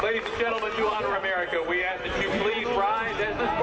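People talking, several voices overlapping.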